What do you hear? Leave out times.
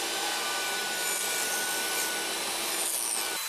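SawStop jobsite table saw running steadily while a 2x4 is fed through its blade, tilted at 45 degrees, bevel-ripping off a corner as the last cut of an octagon.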